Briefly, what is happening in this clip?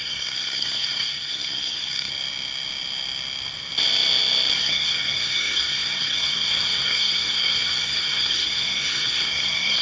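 Hydraulic rescue equipment running with a steady high-pitched whine while firefighters cut and spread a vehicle door.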